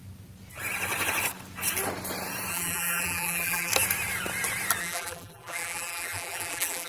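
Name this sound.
RC crawler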